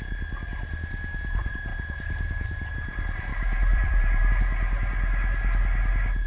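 RC tug boat's motor and propeller running under way, picked up by the GoPro mounted on the boat itself: a steady high whine over a fast, even low churning. The churning gets louder for a few seconds past the middle, then eases back.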